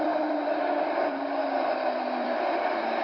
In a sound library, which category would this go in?
Sound effects > Vehicles